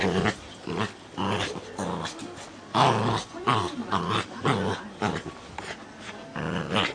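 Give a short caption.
Pembroke Welsh corgi puppy growling in play while biting a plush toy, in short irregular growls.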